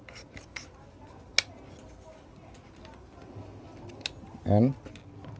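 A few small, sharp plastic clicks and light handling as a DR-E18 DC coupler dummy battery is seated in a Canon T6i's battery compartment and the compartment door is latched shut; the sharpest click comes a little under one and a half seconds in.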